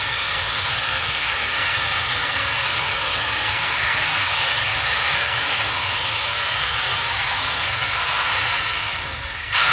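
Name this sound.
steam locomotive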